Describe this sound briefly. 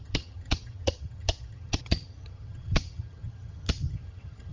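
Low wind rumble on the microphone.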